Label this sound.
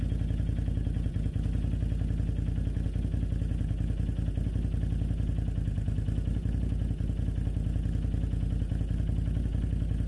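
ATV engine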